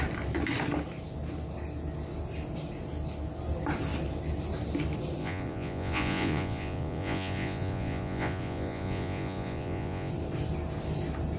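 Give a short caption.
Crickets chirping in a steady, high continuous trill, with a few light clicks and taps.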